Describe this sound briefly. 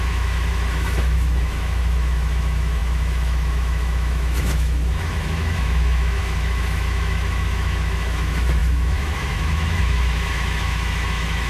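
Steady drivetrain drone and faint whine heard from inside the cabin of a 2003 Mazda Miata NB at road speed. The owner takes it for transmission noise that grows with road speed, not engine revs, and has ruled out the wheel bearings and the differential oil.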